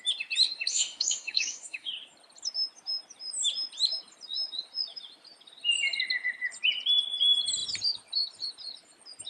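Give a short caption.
Japanese thrush singing.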